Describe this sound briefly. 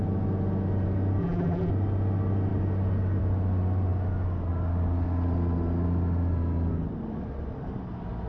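GMC C8500 tandem-axle dump truck's engine running under load as the loaded truck drives across soft ground.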